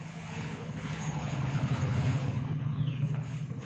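A motor vehicle passing by: a low engine rumble that swells to its loudest about two seconds in and then eases off.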